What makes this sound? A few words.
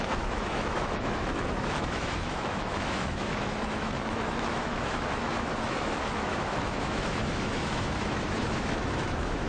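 car engine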